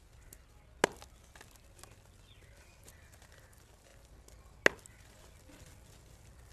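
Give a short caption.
Dry chunks of dirt crumbling in the hands over water.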